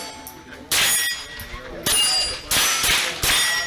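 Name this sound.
rifle shots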